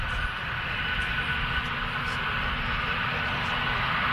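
Antonov An-124 Ruslan's four turbofan engines running on the runway: a steady rushing jet noise with a steady high whine over it.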